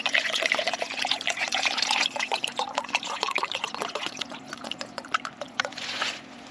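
Water being poured into a drink shaker, a steady splashing pour that stops about five and a half seconds in, followed by a single sharp knock.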